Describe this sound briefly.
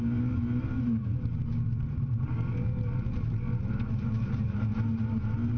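Rally car engine heard from inside the cockpit, pulling away from the stage start and driven hard through the gears: its pitch climbs under full throttle and drops back at each gear change, again and again.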